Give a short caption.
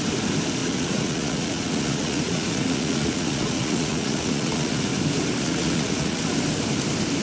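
Swollen, muddy floodwater rushing and churning over a stepped drop in a stone-lined channel: a loud, steady rush of water.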